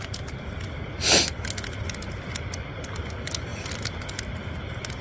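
Wind rumbling on the microphone, with light clicks and crinkles of small paper packets being opened and handled, and one short hissing burst about a second in.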